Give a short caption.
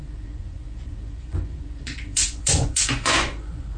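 Gas stove burner being lit.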